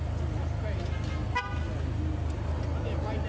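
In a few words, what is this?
car horn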